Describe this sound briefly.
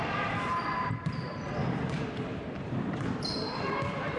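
Basketball bouncing on a hardwood gym floor during play, mixed with indistinct voices of players and spectators in a large hall.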